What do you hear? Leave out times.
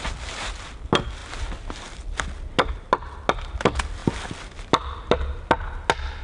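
Hatchet chopping a wooden pole.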